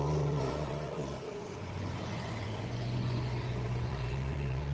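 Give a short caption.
Heavy trucks passing, with two loud truck horn blasts.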